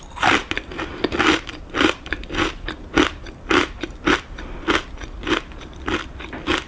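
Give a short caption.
Close-miked chewing of crunchy kaki-no-tane rice crackers.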